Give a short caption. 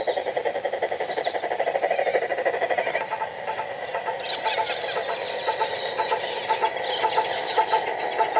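Model steam locomotive soundcard playing steam exhaust chuffs through the loco's onboard speaker, steady and growing louder as the large-scale pannier tank engine approaches.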